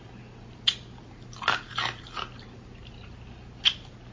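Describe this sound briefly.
Close-up mouth sounds of a person eating: wet lip smacks and chewing clicks, scattered at uneven intervals, with a faint steady hum under them.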